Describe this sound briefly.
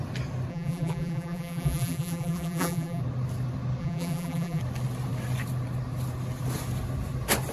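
Rear-loader garbage truck engine running with a steady low hum, with a few scattered thumps and rustles as trash bags land in the hopper.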